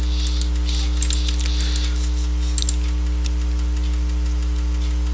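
Steady low electrical hum and tone of the recording setup, with faint scattered clicks of a computer mouse and keyboard being worked.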